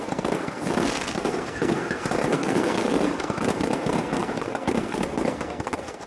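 Fireworks going off: a dense, irregular string of bangs and crackling from bursting aerial shells and crackling fountains.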